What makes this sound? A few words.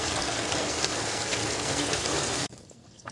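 cooking pot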